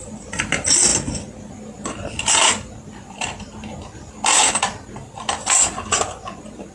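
Metal bangles clinking against each other as they are handled, in four short jingles spread over several seconds.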